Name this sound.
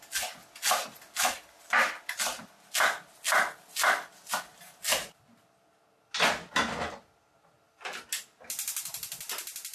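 kitchen knife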